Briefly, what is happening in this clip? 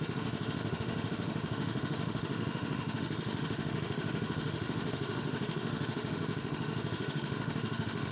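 Engine of a shallow-tube-well irrigation pump running steadily, with water gushing out of the pump's outlet.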